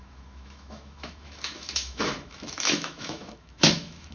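Glow-in-the-dark glue slime squeezed and worked in the hands, giving a run of irregular squishy clicks and little air-bubble pops that grow stronger, with the sharpest pop near the end.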